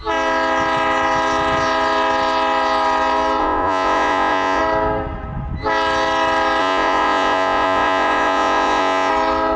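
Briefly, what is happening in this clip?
GE B23-7 diesel locomotive sounding its horn for a grade crossing: two long blasts with a brief break between them.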